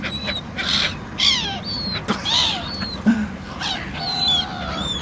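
Seagulls calling agitatedly, a run of short calls about two a second, many sliding down in pitch, with more than one bird overlapping.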